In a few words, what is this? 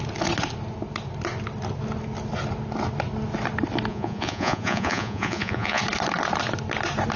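plastic bag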